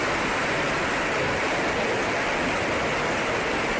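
Heavy rain pouring steadily, a loud, even hiss.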